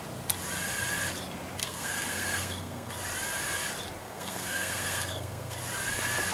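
Twin small electric motors driving a spinning fishing reel through its gears, whirring in an even on-off pattern: about five runs of just under a second each, one roughly every second and a quarter. This is a programmed, evenly spaced reeling pattern.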